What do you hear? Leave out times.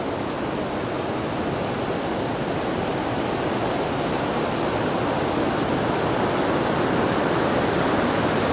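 Steady rushing of water.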